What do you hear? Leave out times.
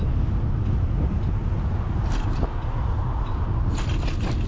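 Wind buffeting the microphone of a camera on a moving bicycle, a steady low rumble, with frequent irregular clicks and rattles as the bike rolls over the pavement.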